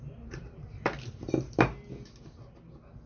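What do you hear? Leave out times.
Sharp metal clicks and scrapes from a small screwdriver working at the stamped-metal rear end cap of an electric fan motor, prying up the retaining tabs that hold its worn sleeve bushing.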